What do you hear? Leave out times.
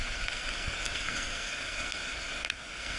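Steady rain hissing on the forest, with frequent irregular sharp taps of raindrops striking the GoPro camera's housing.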